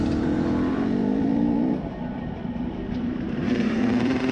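Dirt bike engine running under throttle, its pitch rising a little, then dropping about two seconds in as the throttle is eased off.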